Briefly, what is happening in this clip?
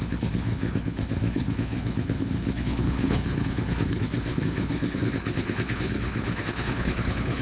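Rally car engines idling with a lumpy, throbbing sound.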